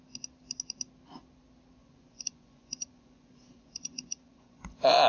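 Computer mouse clicking faintly: a scattering of quick clicks, several in close pairs like double-clicks, as anchor points are placed in a vector drawing program. A low electrical hum runs underneath, and a brief voice sound comes just before the end.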